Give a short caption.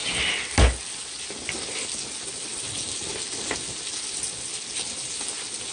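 Hands handling a paper-lined plastic tub.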